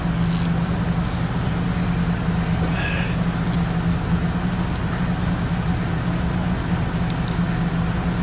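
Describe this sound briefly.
A steady low mechanical hum, with a few scattered light clicks and knocks.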